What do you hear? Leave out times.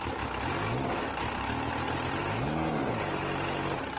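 Volkswagen 2.0 TDI BHW four-cylinder unit-injector diesel running on a test stand just after being started.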